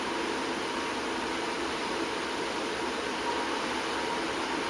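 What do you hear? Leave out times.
Steady mechanical hum and hiss, even in level, with a faint high whine over it.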